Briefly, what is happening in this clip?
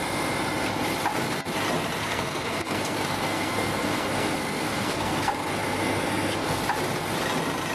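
Automatic vertical coffee-powder packaging machine running: a steady mechanical whirr of belts and drives.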